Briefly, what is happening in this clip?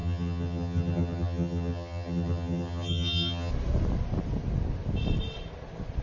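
Loud, uneven low rumbling background noise.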